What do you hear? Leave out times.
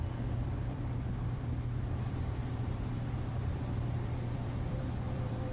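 Steady low hum with a faint hiss over it, with no distinct events.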